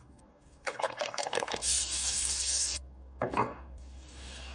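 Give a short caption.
Food-preparation sounds: a simmering hot-pot broth bubbling.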